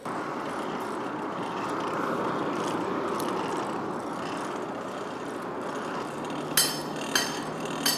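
Wood fire in a blacksmith's forge, fanned by a hand-cranked blower, making a loud, steady rushing roar. From about six and a half seconds in, a few light metallic taps ring out, roughly two a second, like a hammer on an anvil.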